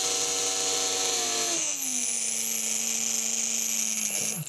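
Small 12-volt cassette player DC motor overvolted on a rectified variac, running flat out with a loud, steady whine. About two seconds in, its pitch drops and a thin high squeal sets in. Near the end it cuts off suddenly as it shorts out, its winding and brushes burnt.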